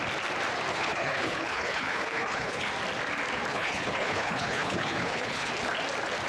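Large audience of seated students applauding: a steady, sustained round of clapping from many hands.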